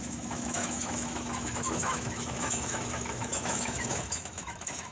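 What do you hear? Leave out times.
Linear slide gate opener running: a steady motor hum with a high whine under dense rattling and clattering as the gate travels.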